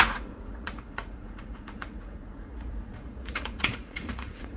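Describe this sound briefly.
Scattered plastic clicks and snaps from an Asus X501A laptop keyboard being pressed and pried out of its retaining clips with a plastic pry tool.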